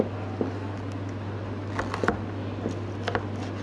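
A kitchen knife cutting through a frozen bait fish on a plastic cutting board, giving a few short clicks and knocks, the loudest about two seconds in. A steady low hum runs underneath.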